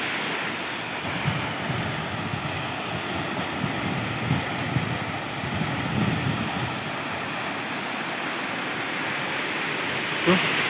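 Ocean surf washing onto a sandy beach in a steady hiss, with wind gusting on the microphone in low rumbles, heaviest through the first half.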